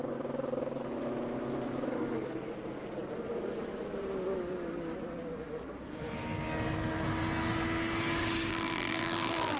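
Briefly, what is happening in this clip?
Rally car's turbocharged 1.6-litre four-cylinder engine at full throttle.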